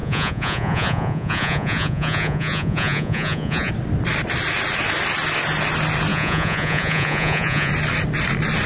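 Aerosol can of top-coat spray paint hissing, first in short quick bursts about three a second, then in one continuous spray of about four seconds, then in short bursts again near the end.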